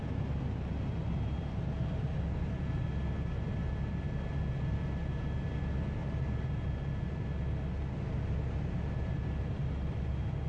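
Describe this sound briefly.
Helicopter in flight heard from inside the cabin: a steady loud drone of engine and rotors, with thin steady whining tones over it.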